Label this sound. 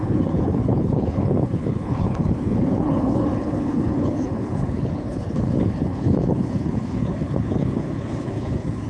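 background noise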